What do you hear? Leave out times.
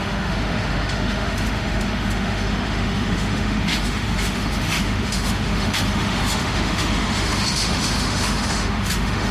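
Flatbed tow truck's engine running steadily at idle.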